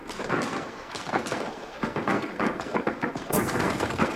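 Gunfire: a rapid, irregular string of shots that starts suddenly, with a louder bang about three and a half seconds in.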